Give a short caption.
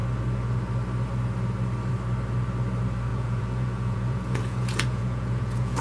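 Steady low mechanical hum throughout.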